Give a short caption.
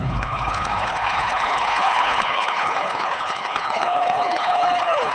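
Large arena crowd cheering and applauding continuously, loud, with many high shouts, screams and whistles rising above the steady clapping.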